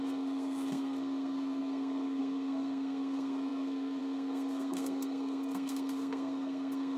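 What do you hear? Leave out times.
A steady hum on one unchanging tone, with a few faint small clicks.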